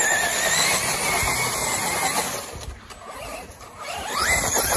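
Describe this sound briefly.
Electric RC car's motor and drivetrain whining, its pitch rising and falling again and again as the car accelerates, spins and slows with tape-wrapped rear wheels sliding on grass.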